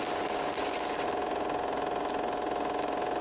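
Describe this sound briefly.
Old film projector running, a steady mechanical whir with a constant hum and a few faint clicks, as laid under a countdown leader.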